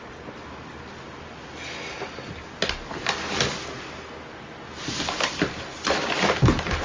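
A person moving about and kneeling on a wooden floor: a few sharp knocks, then a longer stretch of rustling and shuffling with a couple of heavy thumps as clothing is handled.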